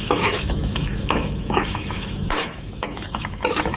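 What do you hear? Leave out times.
A spatula stirring and scraping diced tomatoes and onion in a nonstick frying pan.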